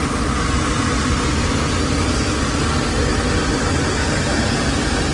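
Loud, steady roar of engine and rushing-air noise inside a Southwest Boeing 737 cabin, with the oxygen masks hanging down: the sign that the cabin has lost pressure.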